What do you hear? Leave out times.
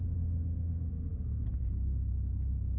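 Dodge Viper V10 on a drag strip run. It idles at the line with a few blips.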